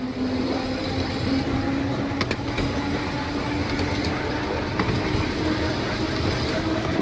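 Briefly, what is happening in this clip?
Electric narrow-gauge tram running along the rails, its motor whine rising slowly in pitch as it gathers speed, with scattered clicks and knocks from the wheels on the track.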